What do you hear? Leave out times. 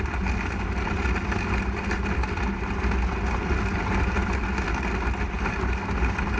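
A 360 sprint car's V8 engine running at a fairly steady pitch, heard from the car's onboard camera.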